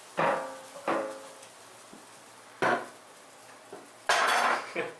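A kitchen knife striking a wooden table: a sharp knock just under three seconds in, then a louder, heavier thunk about four seconds in as the knife is jabbed point-first into the wooden tabletop.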